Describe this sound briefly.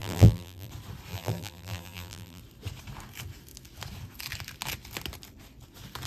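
Packaging crinkling and rustling in irregular handfuls as jewelry is unwrapped.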